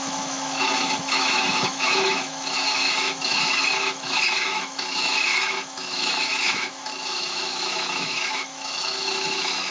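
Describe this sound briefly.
Wood lathe running with a steady motor hum while the spinning wooden blank is worked by hand.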